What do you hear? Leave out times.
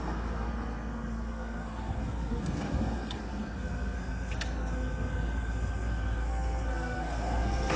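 Cat tracked excavator's diesel engine running steadily with its hydraulics working a tree grab as it pulls out a tree.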